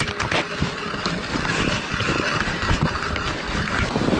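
Rustling handling noise of clothing and a cloth-covered cordless drill held at the microphone, with a few sharp knocks and clicks, one about three seconds in and another about four seconds in.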